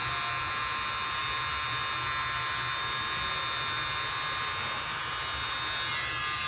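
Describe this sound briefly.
Steady high whine of a tiny battery-powered mini leaf blower blowing acrylic paint outward.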